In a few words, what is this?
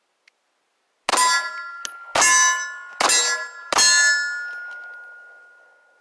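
pistol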